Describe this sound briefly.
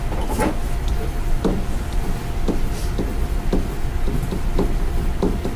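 Pen or stylus tapping and scratching on a writing tablet while numbers are handwritten: a string of light, irregular clicks over a low steady hum.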